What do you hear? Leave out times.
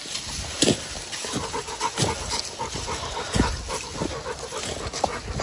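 A dog panting steadily as it walks in the heat, with footsteps crunching on dry leaf litter in short, irregular crackles.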